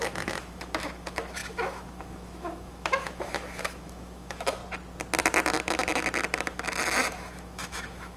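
Black Sharpie marker drawn across an inflated white latex balloon, its tip squeaking and scratching in short irregular strokes, with one longer stroke of about two seconds a little past the middle.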